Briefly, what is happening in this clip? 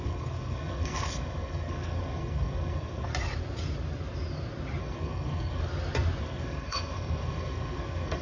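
A metal ladle clinking and scraping against the cookware while serving eggplant and tofu simmered in coconut milk. There are a few light clinks.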